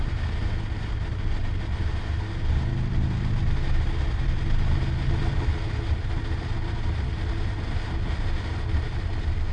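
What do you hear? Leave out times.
Motorcycle engine running on the move.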